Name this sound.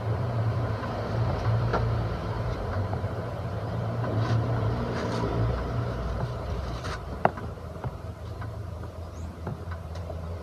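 rooster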